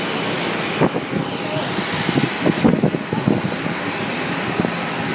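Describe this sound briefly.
Airliner jet engines heard across an airport apron.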